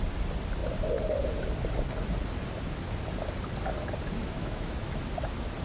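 Muffled underwater rumble picked up by a camera held underwater, with faint scattered clicks and a brief warbling patch about half a second in.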